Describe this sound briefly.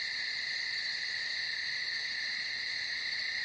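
Steady night-time chorus of calling animals, a continuous high-pitched sound with no pauses or changes.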